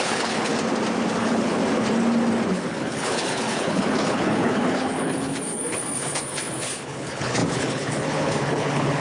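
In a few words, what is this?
garbage truck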